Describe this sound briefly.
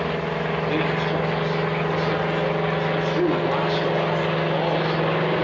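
Propeller warbird's piston engine droning steadily as it flies a display.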